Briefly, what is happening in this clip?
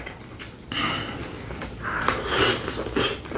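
Close-miked eating of sauce-coated shrimp and scallops: wet chewing and smacking, heard as a constant irregular patter of sharp clicks and crackles.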